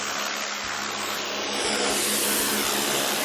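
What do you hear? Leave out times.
Pressure washer running steadily, its motor humming under the hiss of the water jet blasting cobwebs off timber cladding.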